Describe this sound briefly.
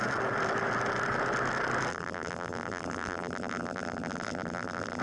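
Motorcycle riding along, heard from a camera on the front fork: a steady rush of wind and road noise over the engine.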